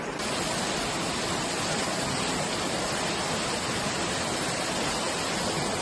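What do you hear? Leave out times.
Muddy floodwater rushing down a street, a steady, even rush of water.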